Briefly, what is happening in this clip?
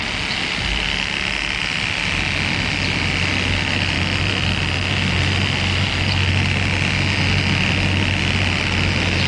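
Electric hair clippers buzzing steadily while shaving a head.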